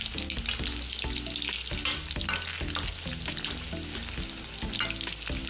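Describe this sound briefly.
Chicken pakoras deep-frying in hot oil in an aluminium kadhai, a steady sizzle with many fine crackles, mixed with scraping and stirring from a metal spatula turning the pieces.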